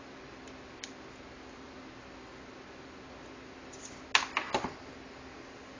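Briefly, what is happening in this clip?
Sharp clicks and taps of hard costume pieces being handled and set down on a desk.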